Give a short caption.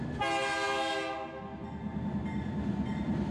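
Diesel freight locomotive's multi-tone air horn sounding a series of blasts, about seven in all.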